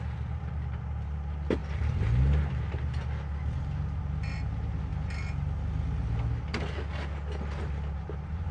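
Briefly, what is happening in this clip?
Off-road vehicle engine running at low speed while crawling up a trail.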